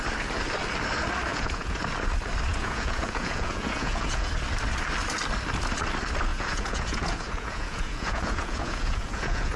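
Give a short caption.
Mountain bike descending a rough dirt trail at speed: a steady rumble of wind buffeting the microphone, with the tyres on dirt and the bike rattling and clicking over bumps.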